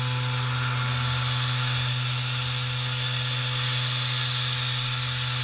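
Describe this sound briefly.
CNC milling machine's spindle turning an 8 mm end mill at 7,500 rpm through P20 mould steel in light 0.3 mm finishing passes.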